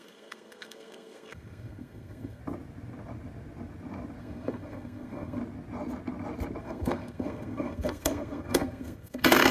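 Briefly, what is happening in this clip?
Irregular clicking and rattling of small metal screws and cam bolts being handled and fitted into holes in a white laminated particleboard cabinet panel.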